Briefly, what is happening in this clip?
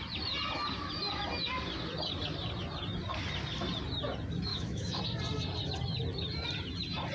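Aseel chickens clucking softly, among many short high chirps and a few sharp taps.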